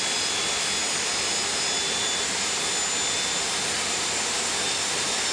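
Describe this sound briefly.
General Electric T64 turboshaft engine running steadily in a boat: a loud rushing turbine whine with several high-pitched tones that creep slowly higher.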